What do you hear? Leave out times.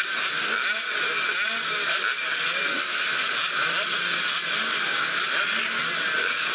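Honda XR400 single-cylinder four-stroke dirt bike engine running at varying revs, with a steady clatter of sharp clicks and knocks throughout.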